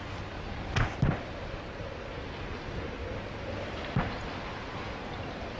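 Three sharp, short hits from a film soundtrack, two in quick succession about half a second in and a single one near the end, over a faint steady hiss.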